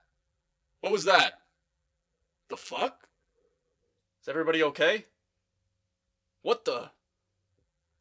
Speech > Solo speech
Henchman #2 Voice Lines
enemy, fighting, combat, goon, punch, gasp, thug, Henchman